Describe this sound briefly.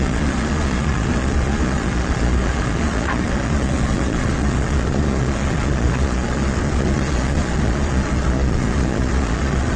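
JK 590 crawler drill rig boring with a 5-inch down-the-hole air hammer and 152 mm bit: the rig's engine runs steadily under a dense, rapid rattle from the drill string.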